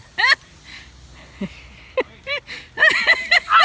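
Canada goose honking: a few short calls, then a fast run of loud honks in the last second as it flies at a person.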